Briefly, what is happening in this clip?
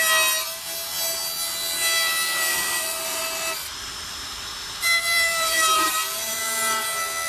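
Handheld power jigsaw cutting a panel board.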